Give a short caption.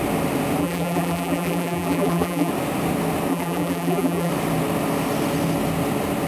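Excavator's diesel engine running steadily, a low hum with a clear pitch, as its boom holds a steel wind-turbine tower section.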